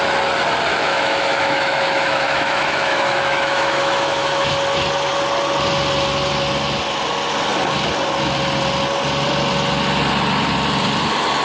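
Massey Ferguson tractor diesel engines running hard and steady under heavy load, pulling a loaded trolley so hard that the front wheels lift. A steady whine runs alongside and fades out about ten seconds in.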